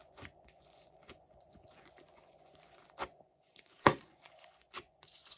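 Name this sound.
slime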